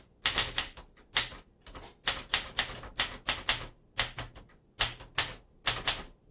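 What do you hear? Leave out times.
1967 Smith Corona Corsair manual portable typewriter being typed on.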